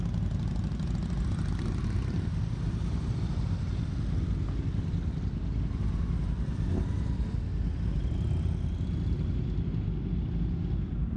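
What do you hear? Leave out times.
A procession of motorcycles, cruisers and sport bikes among them, riding slowly past at low speed with their engines running in a loud, steady low drone.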